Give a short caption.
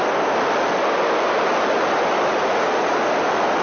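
Steady rush of wind and engine noise from an ultralight trike in flight, picked up by a camera mounted on its wing.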